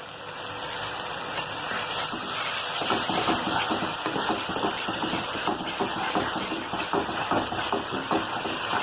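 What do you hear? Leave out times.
Onion-spice masala sizzling in a nonstick frying pan as curd is added.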